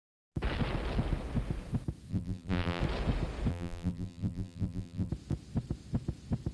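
Dramatic soundtrack effect: after a brief silence, a low throbbing pulse sets in, in quick, evenly spaced beats, with a hissing noise over it for the first few seconds.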